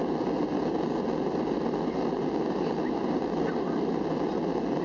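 Steady cabin noise of a Boeing 737-400 in its climb after takeoff, its CFM56-3 turbofan engines running under the constant rush of air past the fuselage, heard from a window seat over the wing.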